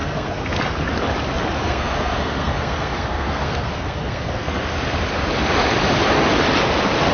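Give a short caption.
Wind on the microphone and waves washing along the shore.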